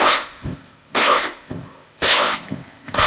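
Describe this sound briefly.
Flat-footing percussive dance: hard-soled shoes tapping and stamping on a wooden dance board in quick, shifting rhythms. Mixed in are a few longer scuffing strokes.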